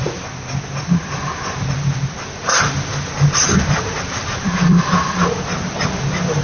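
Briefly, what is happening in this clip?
Colour shaper's rubber tip rubbing and tapping over pastel on textured pastel paper, quiet and uneven, with three sharp clicks.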